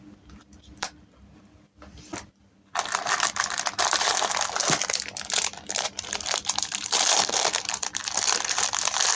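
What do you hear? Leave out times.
Paper and stationery being handled, with scattered taps, clicks and short rustles.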